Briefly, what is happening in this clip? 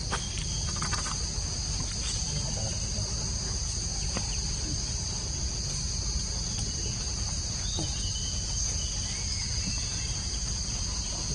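Steady, high-pitched drone of a forest insect chorus over a low, constant rumble.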